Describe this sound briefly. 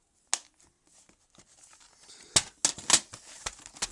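Plastic DVD cases being handled.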